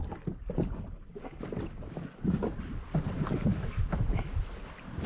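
Wind buffeting the microphone and water slapping against a drifting jet ski's hull, with irregular small knocks.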